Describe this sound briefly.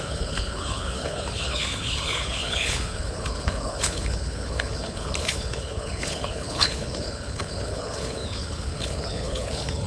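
Outdoor garden ambience: a steady low rumble with a few scattered sharp clicks and ticks.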